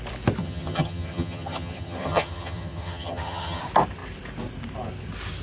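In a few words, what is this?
plastic wrap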